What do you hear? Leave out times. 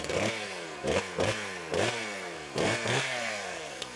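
Two-stroke chainsaw engine revved in about six sharp throttle blips, the pitch falling away after each.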